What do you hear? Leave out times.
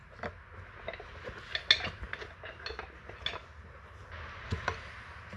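Steel Japanese chisels (nomi) clinking against each other as one is drawn out of a tool roll, a quick run of light clinks.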